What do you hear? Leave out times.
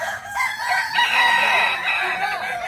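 Several kukuak balenggek roosters crowing at once, their long, multi-note crows overlapping.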